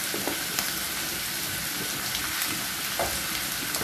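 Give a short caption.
Diced onions sizzling steadily in hot oil in a frying pan, with a few light clicks, as ground beef is added to the pan.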